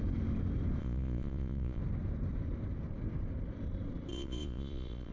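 Wind buffeting the microphone and low road and engine rumble from a motorcycle riding through city traffic. A vehicle horn toots briefly near the end.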